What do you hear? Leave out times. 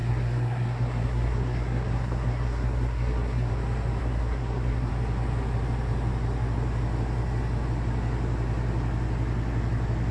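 A steady low mechanical hum from a running machine, unchanging throughout, with a faint even hiss over it.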